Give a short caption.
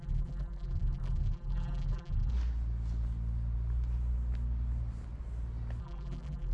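Steady low rumble throughout, with faint footsteps of a person walking on a tarmac path.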